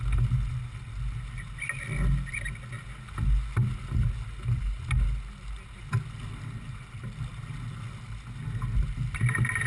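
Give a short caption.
Wind rumbling on the microphone and water rushing along the hull of a J/24 keelboat under sail.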